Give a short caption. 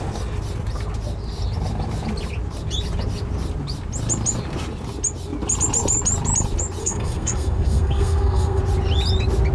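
Small aviary birds, finches and Bourke's parrots, giving short high chirps and calls.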